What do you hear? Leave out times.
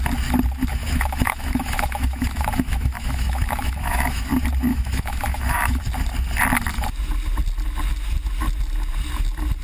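Wind buffeting a boom-mounted action camera's microphone over the rushing and splashing of a formula windsurf board planing fast across flat water.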